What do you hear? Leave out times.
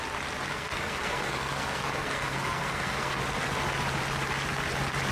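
Large outdoor crowd applauding.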